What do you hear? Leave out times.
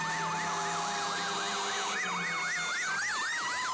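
Fire truck sirens sounding together.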